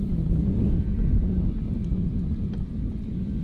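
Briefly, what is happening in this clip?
A golf club striking a ball off the grass.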